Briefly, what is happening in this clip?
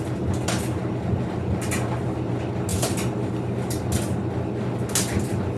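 Front-loading washing machine running its drum-cleaning cycle, the drum turning in reverse through soapy water: a steady motor hum with water sloshing and frequent irregular sharp clicks.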